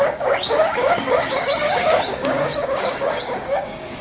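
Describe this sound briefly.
Baby guinea pigs squeaking, a rapid unbroken stream of short high calls from several pups at once.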